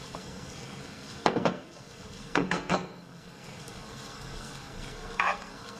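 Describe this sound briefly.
A spoon knocking and scraping against a nonstick frying pan as solid coconut oil is scraped off it into the pan.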